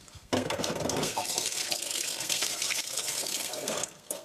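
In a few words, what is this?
water tap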